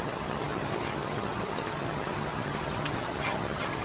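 Steady, even background hiss of outdoor ambience, with a light click about three seconds in.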